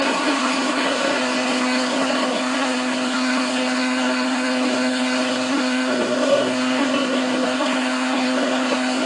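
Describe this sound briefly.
Chevrolet Silverado diesel pickup doing a burnout, rear tyres spinning.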